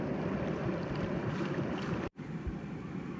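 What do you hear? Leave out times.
Steady rush of a flowing river, broken off for an instant several times.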